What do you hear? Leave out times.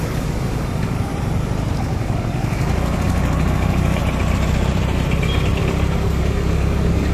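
Steady low engine hum of a motor vehicle riding through street traffic.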